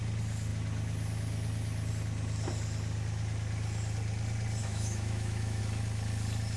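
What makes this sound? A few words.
excavator engine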